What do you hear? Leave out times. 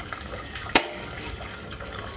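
Water running steadily.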